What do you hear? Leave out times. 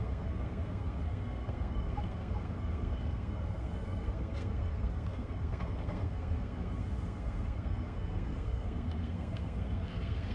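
Steady low shop rumble with a few sharp metal clicks and knocks as a pump oil can and the mill's cast-iron saddle are handled.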